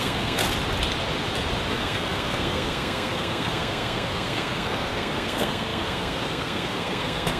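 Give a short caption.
Steady outdoor hiss of wind through trees, with a few faint crackles from dry leaf litter.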